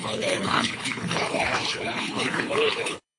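Indistinct people's voices talking in the background. The sound cuts out completely for a moment near the end.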